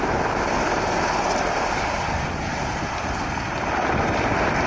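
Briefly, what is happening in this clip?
AgustaWestland Apache AH1 attack helicopter hovering low.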